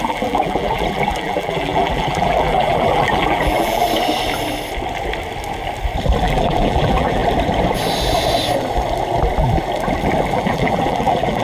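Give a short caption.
Scuba regulator breathing heard underwater.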